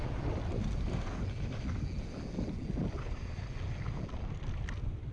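Wind buffeting the microphone of an action camera on a mountain bike descending a dirt trail at speed, mixed with the rumble of the tyres over the ground. There are a couple of sharp clicks from the bike about four and a half seconds in.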